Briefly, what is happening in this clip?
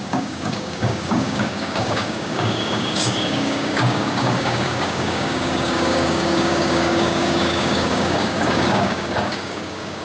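Kobelco hydraulic crawler excavator working: its diesel engine runs steadily under load, its note stepping up and down as the hydraulics work, while the steel bucket scrapes and knocks against broken concrete and rubble, with scattered clatters of falling chunks.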